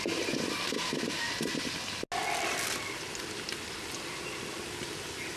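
Sliced onions sizzling in hot oil in an aluminium pot, stirred with a wooden spatula: a string of short scrapes and knocks in the first two seconds, then a steadier sizzle.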